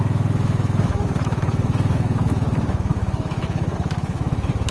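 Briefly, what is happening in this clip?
A small vehicle's engine running steadily with a low, rapid pulsing while it is driven over leaf-covered ground.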